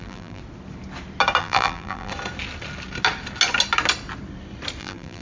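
A ceramic plate and kitchen utensils clinking and knocking on a counter as a plate is set down and a taco shell is laid on it: a couple of sharp knocks about one and a half seconds in and a quick run of clinks around three and a half seconds in.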